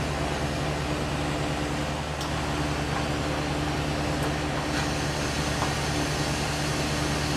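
Oxygen-propane glassworking torch burning steadily: a constant rushing hiss with a steady low hum underneath.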